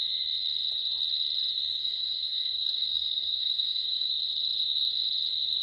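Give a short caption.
Night chorus of crickets: a steady, unbroken high-pitched trill at one pitch, with faint short calls scattered beneath it.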